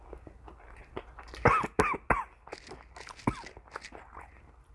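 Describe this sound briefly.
A person biting into and chewing a fried chicken wing, with many small crunching and wet mouth sounds.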